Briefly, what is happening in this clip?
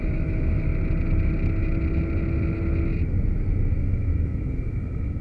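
Aston Martin V12 Vantage's V12 engine heard from inside the cabin, accelerating hard with its note climbing steadily.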